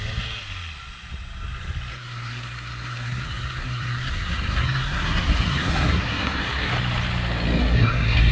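Volkswagen Golf Mk2 engine revving as the car drives through deep snow, growing steadily louder as it comes closer, loudest near the end.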